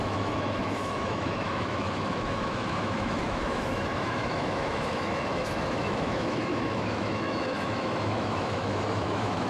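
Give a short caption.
Freight train cars rolling steadily past at close range: a loud, even rumble of steel wheels on rail.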